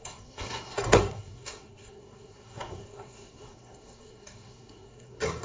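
A built-in oven door being pulled open, with a heavy clunk about half a second in and a few lighter clicks after it. Near the end come clattering knocks as an aluminium tube cake tin is set down on the oven's wire rack.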